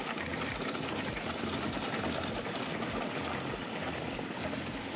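Mountain bike ridden along a dirt trail: a steady rush of wind on the microphone and tyre rumble, with low thumps and rattles from the bike going over the ground.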